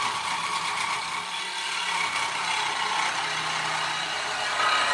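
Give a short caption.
Small cordless reciprocating saw running steadily as its blade cuts through a steel bar.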